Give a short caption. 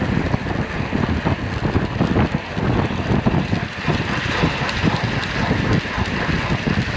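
Wind buffeting the microphone of a camera on a track bike moving at about 33 mph, a loud, choppy rush with strong low rumbling.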